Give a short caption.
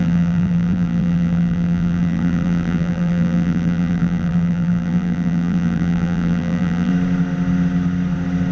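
Engine and pusher propeller of an inflatable-hulled microlight flying boat droning steadily in flight, over a constant rushing noise.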